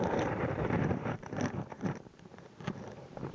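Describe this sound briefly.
Water disturbance picked up by a submerged camera.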